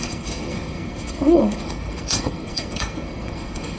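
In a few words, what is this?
cardboard box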